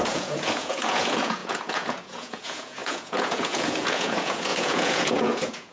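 Cardboard shipping box being opened by hand: its flaps rustling and scraping as they are pulled back, with one louder knock about five seconds in.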